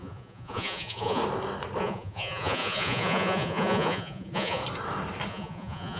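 Mountain bike rolling over a dirt pump track: tyres crunching on the packed dirt and the bike rattling, in irregular bursts that start about half a second in and are loudest midway.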